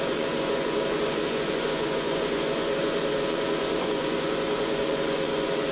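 Cooling fans and power supply of a ZVS induction heater rig running at idle, a steady hum made of several steady tones. A light click right at the start.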